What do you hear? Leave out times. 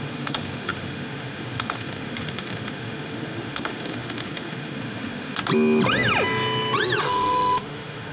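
Stepper motors of a homemade Marlin-controlled CNC machine moving its axes: a whine that rises and falls in pitch as they speed up and slow down.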